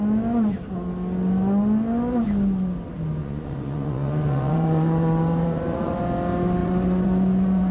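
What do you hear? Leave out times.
Turbocharged Ford Fiesta ST engine under hard use, heard from inside the cabin: its pitch climbs under acceleration and drops back with gear changes and lifts off the throttle, several times over.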